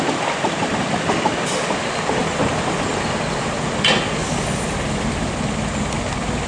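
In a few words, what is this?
diesel locomotive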